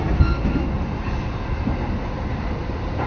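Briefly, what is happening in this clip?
Commuter electric train running, heard from inside the carriage: a steady rumble of wheels on rails with scattered clicks of clickety-clack.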